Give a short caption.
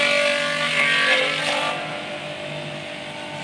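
Homemade motor-driven forage chopper running steadily while cassava leaves and stalks are fed in and shredded.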